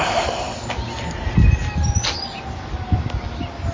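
A faint, distant siren wailing, its pitch falling slowly and then starting to rise again at the end. Under it is quiet outdoor background with a few low thumps from the phone being handled.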